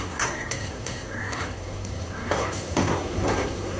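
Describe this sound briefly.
A spoon stirring and scraping thick curry masala in a hammered metal pot.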